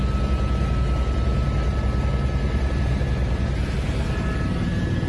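Helicopter in flight heard from inside the cabin: a loud, steady low drone of engine and rotor with a thin high whine over it, which shifts slightly higher about two-thirds of the way through.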